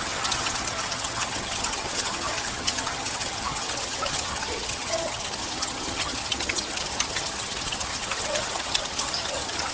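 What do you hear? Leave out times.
Outdoor ambience: a steady hiss dotted throughout with many small crackling ticks.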